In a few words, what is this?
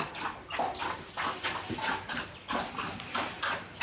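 dog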